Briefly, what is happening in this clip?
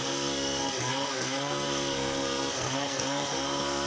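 Chainsaw cutting through fallen trees, its engine pitch repeatedly dropping under load and climbing back as it revs.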